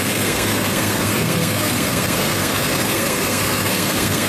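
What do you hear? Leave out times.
Steady hiss of peas and potatoes in masala sizzling in a frying pan on a gas burner while a spatula stirs them.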